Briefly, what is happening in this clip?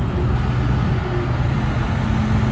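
Engine of a truck-mounted crane running steadily as the crane hoists a flood-wall panel.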